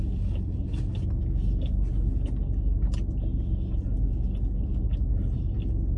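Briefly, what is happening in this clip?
Chewing and biting into a taco, with faint wrapper rustles, over a steady low rumble inside a car cabin.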